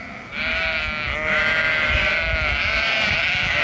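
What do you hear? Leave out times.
A flock of Zwartbles ewes bleating, many calls overlapping.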